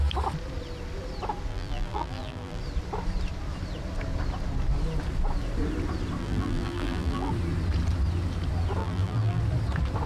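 Chickens clucking, with many short, high, falling chirps throughout.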